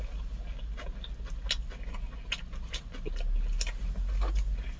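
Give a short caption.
Close-miked chewing and biting of a mouthful of pork wrapped in a cabbage leaf, with crisp crunches and wet mouth clicks.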